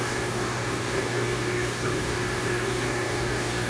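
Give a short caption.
Steady, unchanging hum of running aquarium equipment: the air pump and filters.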